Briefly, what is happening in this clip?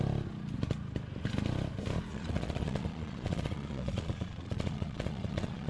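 Trials motorcycle engine running at low revs with short throttle blips and sharp knocks as it is ridden slowly over roots and logs.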